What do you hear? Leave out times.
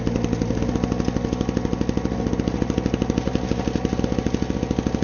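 Small single-stage snowblower engine on a cold start.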